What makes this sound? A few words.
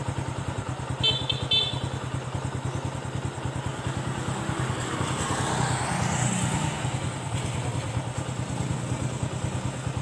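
street traffic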